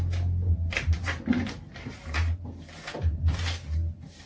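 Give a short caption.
A sheet of paper being folded and creased by hand on a tabletop, giving a run of short crinkles and rustles, with a low hum that comes and goes underneath.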